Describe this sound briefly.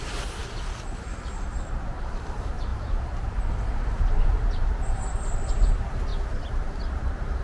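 Rural outdoor ambience: a steady low rumble with a few faint, brief bird chirps.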